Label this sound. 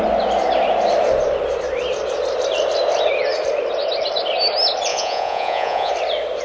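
birds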